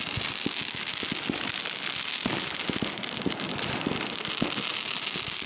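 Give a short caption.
Fireworks going off without a break: a dense run of pops and crackles from rising shells and comets, with a few louder bangs scattered through.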